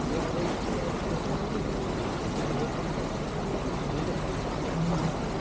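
Steady drone of a lake passenger ship under way, its engine running evenly, with water rushing along the hull.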